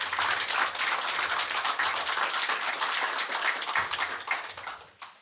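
Audience applauding after a speech, a dense patter of clapping that thins out and dies away about four and a half seconds in.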